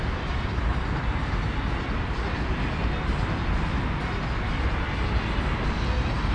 Ascolto il tuo cuore, città. I listen to your heart, city, Chapter CLXXXIV - Valentino Park winter soundwalk in the time of COVID19": soundwalk, first recording of 2022.
"Valentino Park winter soundwalk in the time of COVID19": soundwalk, first recording of 2022.
Chapter CLXXXIV of Ascolto il tuo cuore, città. I listen to your heart, city
Sunday, January 9th, 2022. San Salvario district Turin, from Valentino park to home
Start at 5:26 p.m. end at 5:49 p.m. duration of recording 23’09”
The entire path is associated with a synchronized GPS track recorded in the (kmz, kml, gpx) files downloadable here: